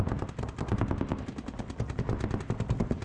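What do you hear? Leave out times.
Paintball markers firing rapid, continuous streams of shots, the pops running close together with no real pause.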